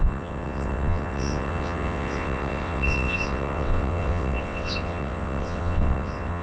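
Steady rush of wind and road noise from riding a Ninebot F30 electric scooter, with a few low bumps and faint bird chirps; a short high beep a little past halfway.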